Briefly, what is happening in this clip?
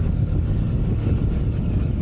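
Suzuki DL650 V-Strom's V-twin engine running under way, its note rising and falling as the rider opens and eases the throttle, over a steady rush of wind and road noise.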